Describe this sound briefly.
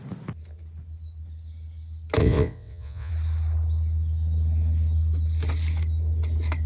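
Trailbuilding hand tools working dirt and debris, close up.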